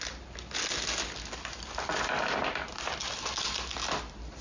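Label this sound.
plastic bag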